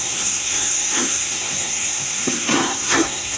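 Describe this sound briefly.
Sliced onions and ginger paste frying in a large aluminium pot, with a steady sizzle.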